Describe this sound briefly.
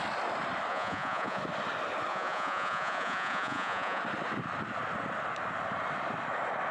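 Airbus A321 jet engines on final approach with the landing gear down.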